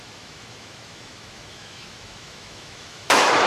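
A single .45 ACP pistol shot from a Colt 1911 Government Model, Series 80, firing a 230 grain Federal HST hollow point into a ballistic test block, about three seconds in. It is sudden and very loud, and rings out as it fades. Before it there is only a faint steady outdoor hiss.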